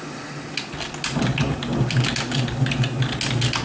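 Typing on a computer keyboard: a quick, irregular run of key clicks that starts about a second in, as a web search query is typed.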